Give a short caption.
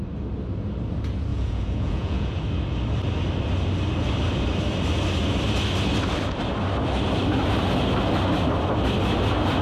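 Passenger train approaching over a steel truss railway bridge: a low rumble that grows steadily louder.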